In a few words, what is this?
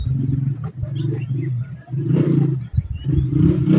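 hum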